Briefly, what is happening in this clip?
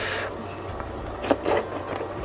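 Close-up mouth sounds of a man eating very spicy meatball soup: chewing and wet smacking.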